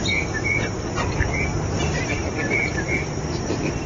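Steady high-pitched insect drone, like crickets, with short bird chirps repeating every half second or so.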